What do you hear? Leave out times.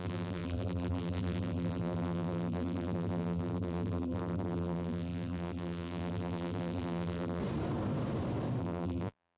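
Water pouring through a large water wheel as it turns: a steady rushing, which becomes deeper and louder.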